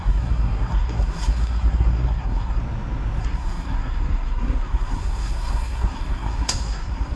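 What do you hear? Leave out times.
Steady low rumble of a car running, heard from inside the cabin, with a few short clicks now and then.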